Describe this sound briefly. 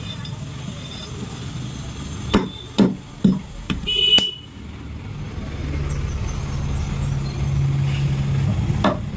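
Butcher's cleaver chopping goat head and legs on a chopping block: sharp, irregular blows, sometimes two or three in quick succession.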